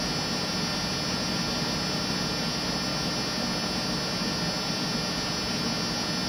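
Steady electrical hum with a buzzy edge, unchanging throughout.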